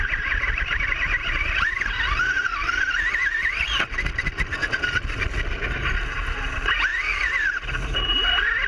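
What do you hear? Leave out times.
Traxxas Rustler RC car's electric motor and drivetrain whining.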